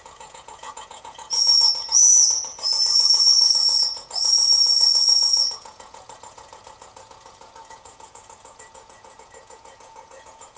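Weeden No. 670 electric steam engine running its belt-driven toy accessories with a fast, steady light clatter. About one and a half seconds in, its steam whistle blows four high toots, the first two short and the last two longer.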